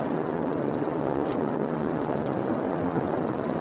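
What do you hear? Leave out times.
Steady rumble of a distant freight train, four diesel locomotives and a long string of cars, crossing a steel truss bridge.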